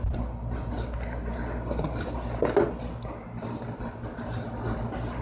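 Cotton T-shirt being unfolded and spread out by hand: soft cloth rustling with a few light ticks, and two quick knocks close together about two and a half seconds in.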